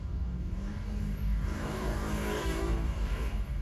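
A motor scooter's small engine passing close alongside, swelling to its loudest about two and a half seconds in and then easing off, over the steady low road rumble inside a moving car.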